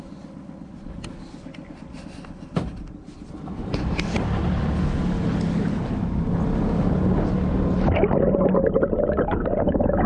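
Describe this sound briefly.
Small tour boat under way: its motor running with water churning past the hull, and wind buffeting the microphone.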